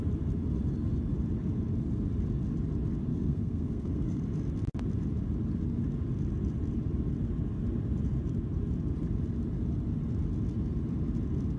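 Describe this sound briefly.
Inside the cabin of a Southwest Airlines Boeing 737 on its takeoff roll: the jet engines and runway rumble make a loud, steady, low roar.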